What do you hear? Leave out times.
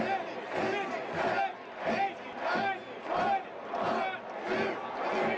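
Stadium crowd cheering and whooping.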